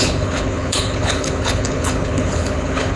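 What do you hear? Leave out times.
Mouth sounds of eating a crisp cucumber salad with rice noodles.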